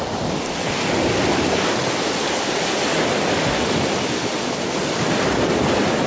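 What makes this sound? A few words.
wind noise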